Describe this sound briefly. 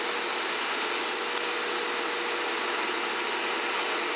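D51 steam locomotive moving away slowly, with a steady loud hiss of steam and running noise under a steady hum.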